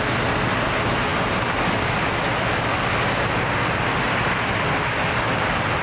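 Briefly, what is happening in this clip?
Steady running noise of corn-harvest machinery, a tractor with its grain cart and a combine, heard as an even rumble and hiss with no distinct engine note.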